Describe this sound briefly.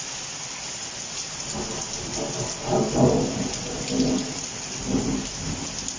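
Steady heavy rain falling.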